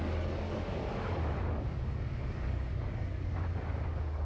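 Suzuki motorcycle engine running steadily while riding along a street, a low drone with heavy wind rush over the microphone.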